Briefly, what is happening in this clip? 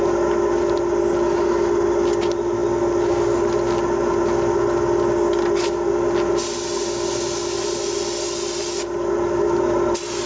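Air-fed gravity-cup paint spray gun hissing in bursts.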